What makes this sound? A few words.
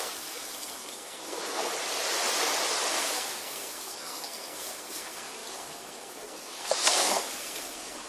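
sea waves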